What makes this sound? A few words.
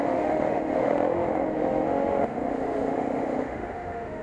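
motorcycle engine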